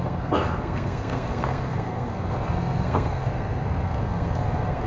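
Diesel engine of a LAV III armoured vehicle idling in a steady low hum, with two brief knocks, about half a second in and about three seconds in.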